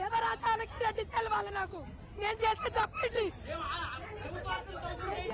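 Speech: a woman talking, over the chatter of a crowd around her.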